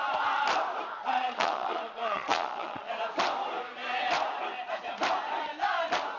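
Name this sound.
chest-beating crowd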